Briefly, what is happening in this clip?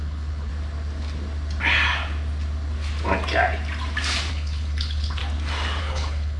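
Live southern rock lobsters being handled in a plastic bucket: shells and legs scraping and clattering.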